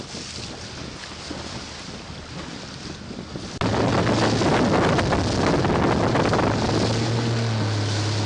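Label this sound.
wind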